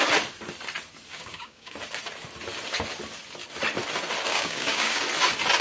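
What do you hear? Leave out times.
Long latex twisting balloons being twisted and locked together by hand, squeaking and rubbing against each other in an irregular stream of short squeaks.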